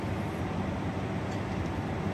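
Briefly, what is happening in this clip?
A steady low machine hum in the background.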